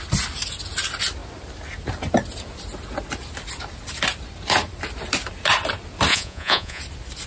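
Tarot cards being handled and shuffled: faint, scattered taps and clicks of card stock, with a few sharper ones about four and a half and five and a half seconds in.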